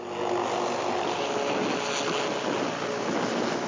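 Military helicopters' turbine engines and rotors running steadily on the flight line, a continuous rush with a few held engine tones, fading in at the start.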